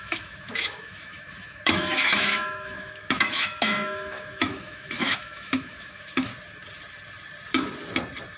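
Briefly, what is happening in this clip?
A metal ladle scraping and clinking against the aluminium inner pot of a rice cooker as sliced shallots and garlic are stirred, with a light sizzle of them frying in oil.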